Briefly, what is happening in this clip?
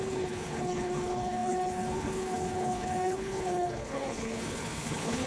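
The Grand Éléphant mechanical elephant's diesel engine and hydraulics running with a steady hum.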